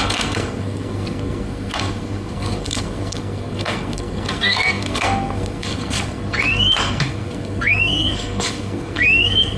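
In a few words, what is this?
finch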